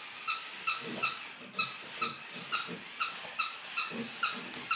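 Squeaky plush toy monkey giving short, high squeaks over and over at an even pace, about three a second. Soft sniffing from a Boston terrier nosing at it comes in between.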